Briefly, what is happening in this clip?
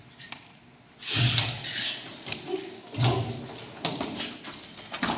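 Thuds of feet landing and stamping on a padded mat, with swishes of a loose uniform, from a kung fu form with a cartwheel.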